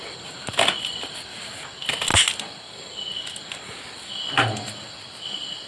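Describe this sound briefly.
Sharp clicks and snaps as an LCD panel's metal frame is pressed onto its locking tabs.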